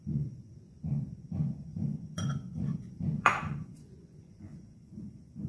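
Metal spoon scraping and clinking against a ceramic bowl of cauliflower filling, with two sharp ringing clinks, the louder one about three seconds in. Soft low thumps recur about twice a second underneath.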